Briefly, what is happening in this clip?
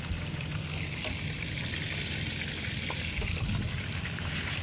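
Whole fish frying in a pan of hot oil on a portable gas burner: a steady sizzle with scattered crackles and pops.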